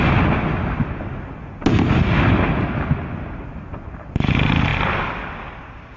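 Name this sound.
fireworks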